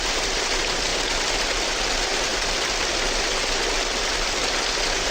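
Steady, even hiss of water ambience, like rain or gently moving water, cutting in and out abruptly.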